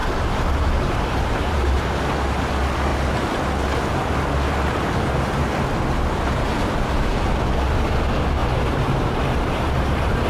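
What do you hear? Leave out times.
Motorboat passing: engine running under a steady rush of water from its hull and wake, with wind buffeting the microphone.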